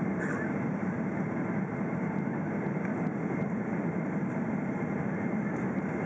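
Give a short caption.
Steady low cabin rumble inside a Boeing 777-300ER descending on approach: its GE90 engines and the rush of air past the fuselage, unchanging throughout.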